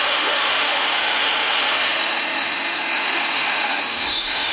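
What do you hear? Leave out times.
Router spindle of a home-built CNC machine running steadily at high speed while its bit drills and mills into a compact laminate panel.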